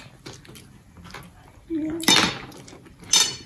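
Two sharp clinks of cutlery against dishes near the end, about a second apart, each ringing briefly.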